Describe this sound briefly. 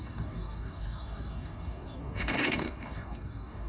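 Outdoor ambience: small birds chirping over a steady low rumble of wind on the microphone.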